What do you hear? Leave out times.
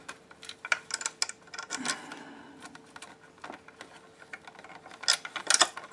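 Irregular clicks, taps and rattles of hands working the plastic fume extractor housing and its front grille.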